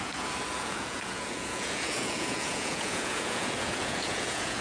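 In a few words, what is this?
metal detector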